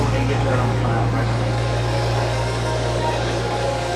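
A steady low hum, with indistinct voices over it for the first second or so.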